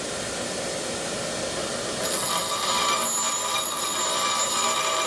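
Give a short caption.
A power grinder running with its wheel grinding into cast iron, cutting a groove along the crack of a broken post hole digger part to prepare it for welding. Early on it gives a steady ringing whine.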